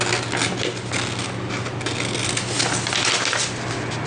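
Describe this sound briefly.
Scissors cutting through a printed sheet of paper.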